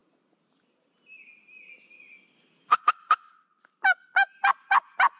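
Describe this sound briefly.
Turkey call run loudly: three quick sharp notes.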